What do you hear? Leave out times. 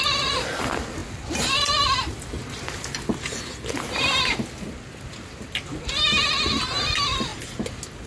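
Sheep bleating.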